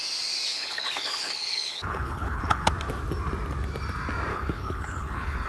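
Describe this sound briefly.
Birds calling repeatedly outdoors.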